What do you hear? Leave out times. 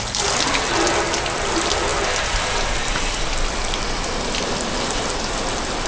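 Garden hose spray nozzle showering water onto the pickup's cab roof and back, a steady hiss of spray on painted metal and glass during a leak water test.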